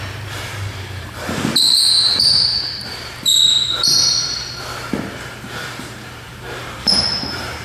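A basketball dribbled on a hardwood court. It is cut by about five short, high sneaker squeaks, clustered in the middle and again near the end, which are the loudest sounds.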